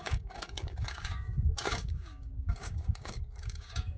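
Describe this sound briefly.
Metal spade digging into stony, dry soil: a series of sharp scrapes and clinks as the blade strikes stones and scoops out dirt.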